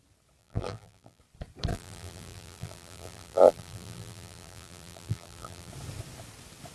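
Muffled underwater sound as heard through a submerged camera: a steady faint hiss with low rumbling and scattered small clicks, broken by one short, loud croak-like burst a little before the middle.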